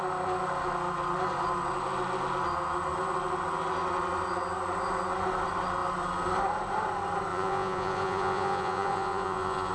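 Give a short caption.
DJI Phantom quadcopter's motors and propellers whining steadily, the pitch wavering a little as the drone manoeuvres, heard from a camera on the drone itself. Strong wind buffets the microphone underneath.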